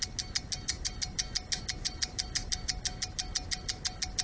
Unnamed Road, Malton, UK - pocket watch ticking ...
pocket watch ticking ... a rotary pocket skeleton watch ticking ... jrf contact mics attached to shell to olympus ls 14 ...